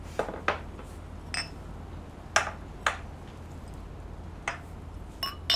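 Crystal glassware being handled on a glass-topped table: a string of light clicks and taps, with two ringing glass clinks near the end.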